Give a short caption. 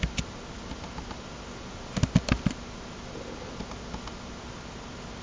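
Computer keyboard being typed on in short, irregular bursts of key clicks, over a steady background hum.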